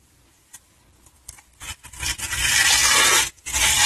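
Old factory shrink-wrap being torn and peeled off a sealed vinyl LP jacket: a crinkly plastic tearing that starts about halfway through, breaks off for a moment and then goes on.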